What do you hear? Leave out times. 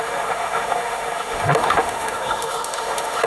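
Scuba divers breathing through their regulators, heard underwater: a short hiss on each inhale.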